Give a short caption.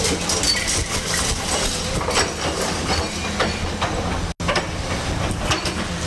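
Hydraulic excavator at work.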